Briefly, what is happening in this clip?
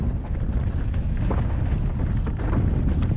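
Wind buffeting the microphone of a helmet-mounted GoPro as a mountain bike rolls downhill, a steady low rumble, with scattered clicks and rattles from the bike over the loose, rocky dirt trail.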